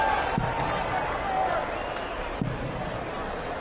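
Two steel-tip darts thudding into a bristle dartboard, one about half a second in and the next about two seconds later, over the low hubbub of an arena crowd.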